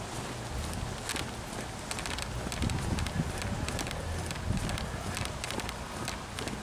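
Steady rumble and hiss of wind and motion on a moving camera's microphone. Many small irregular clicks and taps are scattered through it, with a sharper click about a second in.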